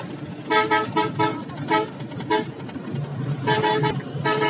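A vehicle horn honks in a string of short blasts, a quick burst of toots in the first half and a few more near the end, heard from inside a bus over the steady low hum of its engine.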